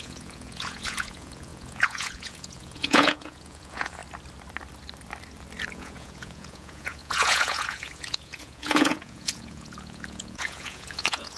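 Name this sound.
water splashing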